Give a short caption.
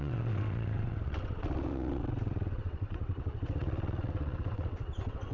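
Honda EX5 underbone motorcycle's single-cylinder four-stroke engine while being ridden.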